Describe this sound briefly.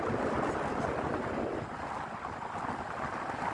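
Steady road noise from a car driving on an unpaved gravel-and-dirt road, with wind rushing over the microphone.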